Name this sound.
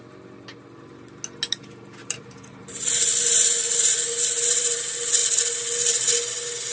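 wood lathe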